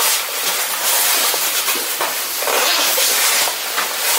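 Light rain falling, a soft steady patter with scattered small ticks, and a brief louder rustle about three seconds in.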